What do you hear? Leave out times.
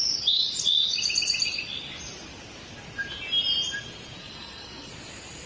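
Small songbirds chirping and calling in scattered high-pitched bursts over a steady outdoor background hiss.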